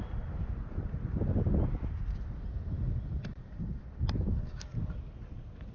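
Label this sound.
wind noise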